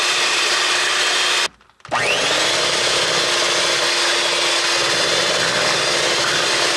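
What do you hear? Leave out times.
Sunbeam handheld electric mixer running at medium speed, its beaters whipping chocolate mousse filling in a glass bowl with a steady motor whine.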